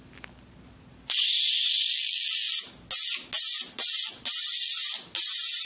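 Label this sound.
Tesla coil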